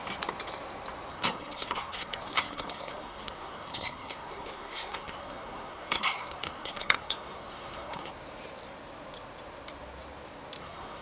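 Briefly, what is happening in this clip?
A ferret tugging a hanging toy's plastic ring against the wire bars of its cage door: irregular clicks and rattles, with brief jingles from a small bell on its collar.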